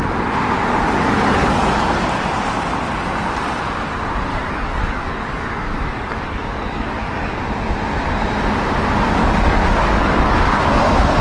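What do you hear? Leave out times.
Road traffic passing on a highway: a steady rumble of cars and trucks.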